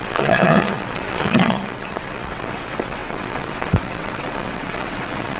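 A few sudden knocks and thumps, with a short rustling burst just before half a second in, over the steady hiss of an old film soundtrack.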